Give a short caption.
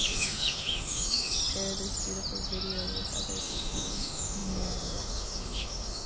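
A dense chorus of many songbirds chirping and trilling, swelling louder several times, with faint short low notes recurring underneath.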